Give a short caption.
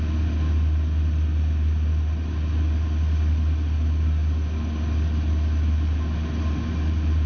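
Light single-engine aeroplane's piston engine and propeller droning steadily in flight, heard from inside the cockpit, with a strong low hum.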